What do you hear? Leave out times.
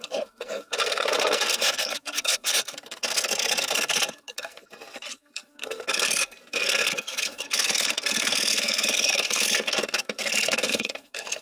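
A brush scrubbing and scraping rust and loose debris off the thin sheet metal inside a rusty toolbox, in runs of quick strokes broken by sudden gaps.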